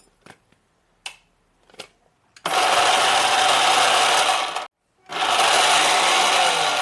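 National Xpro 4 mixer grinder grinding sprouted green gram coarsely in its steel jar. A few light clicks as the jar is handled come first. Then the motor runs for about two seconds, stops briefly, and runs again for about three seconds: pulsed to keep the grind coarse.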